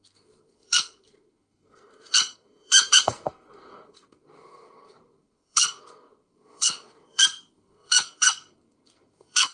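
A parrot gives about ten short, sharp squawks, each a quick high screech, coming singly and in quick pairs.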